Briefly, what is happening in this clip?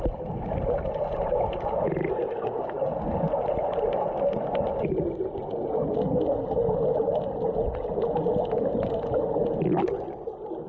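Muffled underwater sound picked up by a submerged camera: a steady watery rush and gurgle, with scattered sharp knocks.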